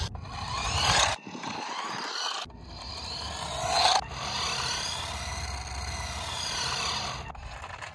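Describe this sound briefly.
Toy remote-control car driving over rough asphalt, its plastic wheels and small electric motor making a rasping grind.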